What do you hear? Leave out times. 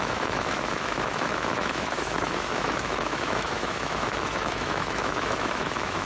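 Steady rain falling on wet ground and shallow muddy water: an even hiss with occasional sharper drop ticks.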